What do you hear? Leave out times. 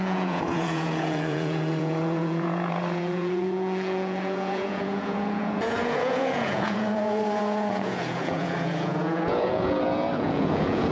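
Toyota Eagle Mk III IMSA GTP prototype's turbocharged 2.1-litre 3S-GTM four-cylinder engine running hard on track.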